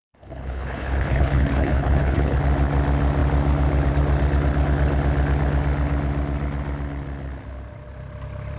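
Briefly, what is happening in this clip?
Van's RV-6A light airplane's four-cylinder Lycoming engine and propeller running steadily.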